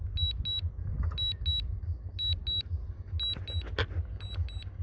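DJI drone app warning alert: short high double beeps repeating about once a second, the low-battery landing warning, over a low rumble, with a sharp knock about four seconds in.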